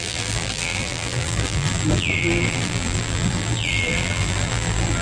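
A wild animal calls three times, faint. Each call drops quickly in pitch and then holds on a steady high note, over faint outdoor background noise.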